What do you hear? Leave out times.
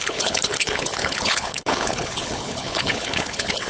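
Close-miked wet chewing and lip-smacking of someone eating rice with fish curry, a dense run of quick, sticky clicks.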